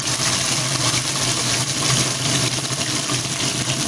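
Pointed gourd and potato wedges sizzling in hot oil in a wok: a steady hiss over a low, even hum.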